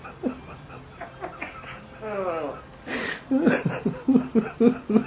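Laughter: a quick run of short, rhythmic ha-ha bursts through the second half, after a single falling vocal glide about two seconds in.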